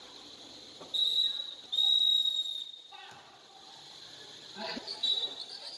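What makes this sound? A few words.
whistle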